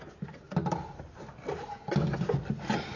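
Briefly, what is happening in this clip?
Irregular metallic clinks and knocks of hand tools and suspension hardware being handled while a car's rear coilover is bolted in.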